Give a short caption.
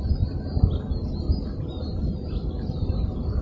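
Outdoor ambience: an uneven low rumble of wind on the microphone, with birds chirping now and then and a steady, high-pitched insect drone.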